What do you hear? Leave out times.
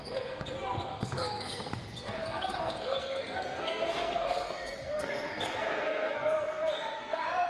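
Indoor basketball game in a large gym: many overlapping voices of players and spectators calling out, mixed with a basketball bouncing on the hardwood court.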